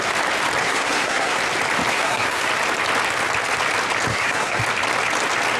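Large audience applauding, a dense steady clapping.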